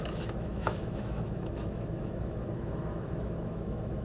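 Cardboard box and paper insert being handled, a few short taps and rustles in the first second, over a steady low room hum.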